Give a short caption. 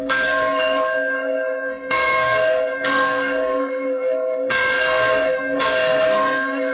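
1817 church bell swinging in its white oak cradle, its clapper striking again and again in loose pairs, each stroke ringing on over the last.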